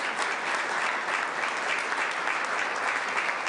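Audience applauding steadily: many hands clapping together in a continuous wash.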